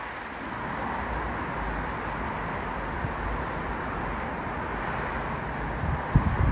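Four-engined British Airways Airbus A380 airliner, with Rolls-Royce Trent 900 engines, passing high overhead: steady distant jet engine noise. Wind buffets the microphone about six seconds in.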